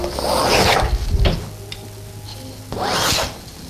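Black pencils, two held in each hand, scraping across a stretched canvas in two long sweeping strokes, the second shorter, about a second and a half after the first.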